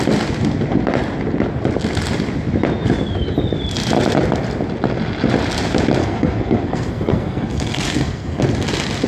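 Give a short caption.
Aerial fireworks bursting: irregular bangs and crackles throughout.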